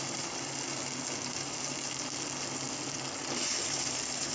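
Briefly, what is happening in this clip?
Onion-tomato masala frying in oil in a pot, sizzling steadily as raw potato sticks are tipped in.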